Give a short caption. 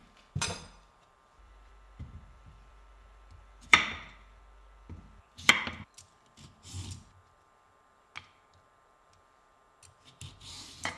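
Irregular knocks and clunks of objects being handled and set down, some louder than others, with quiet gaps between them.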